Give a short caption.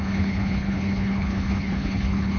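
Steady cabin drone inside a Boeing 767-300ER on the ground.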